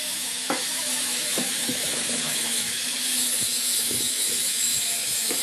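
A steady hiss with a faint hum under it, and a few light scattered clicks and taps as the metal parts of a sewing machine head are handled.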